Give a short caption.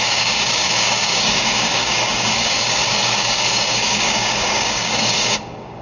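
Aerosol can of Loctite Freeze and Release spraying onto a seized exhaust manifold stud in a torch-heated cast-iron cylinder head.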